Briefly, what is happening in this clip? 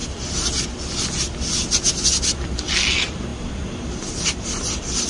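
Hands squeezing and rubbing soft dyed baking soda powder: a faint, irregular crunching and rubbing in short spells.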